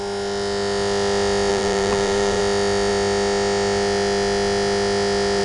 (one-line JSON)
{"title": "Poznan, Strozynskiego street - electric box", "date": "2015-08-29 23:24:00", "description": "an electric box buzzing angrily through the night.", "latitude": "52.47", "longitude": "16.91", "altitude": "99", "timezone": "Europe/Warsaw"}